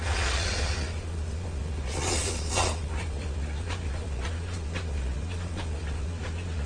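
Someone eating from a wooden bowl of miso soup: two short slurps, about a second and two and a half seconds in, over many small clicks of chopsticks and chewing.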